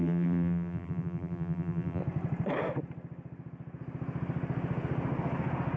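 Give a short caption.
Shineray Jet 50cc scooter engine idling with a steady, rapid pulse.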